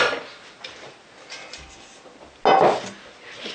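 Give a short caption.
Knife cutting small potatoes on a wooden cutting board.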